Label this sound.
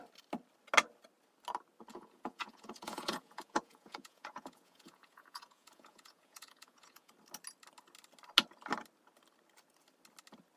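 motor parts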